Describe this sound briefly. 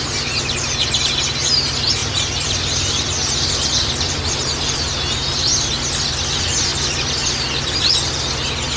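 Many white-eyes (Zosterops) chirping and singing together: a dense, unbroken chorus of quick high notes over a steady low hum.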